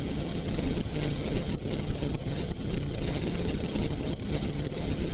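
Steady rush of wind and engine noise from a motorcycle cruising at freeway speed, with wind buffeting the microphone.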